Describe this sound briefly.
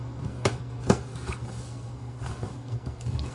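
A cardboard shipping box being opened by hand: packing tape slit with a small blade and the cardboard flaps pulled back, giving scattered scrapes, rips and cardboard rustles with a few sharper knocks, over a low steady hum.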